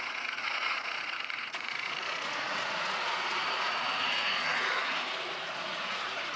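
Battery-powered toy motorcycle running across a wooden floor: a steady whirring, rattling noise that fades near the end.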